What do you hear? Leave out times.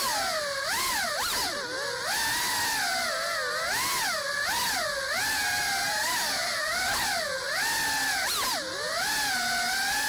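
GEPRC CineLog 35 ducted FPV quadcopter's brushless motors and propellers whining in fast flight, the pitch swooping up and down continually with the throttle.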